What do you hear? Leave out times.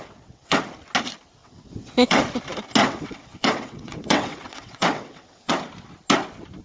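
Wooden baseball bat striking a flat-screen TV over and over, each blow a sharp crack as the screen panel breaks.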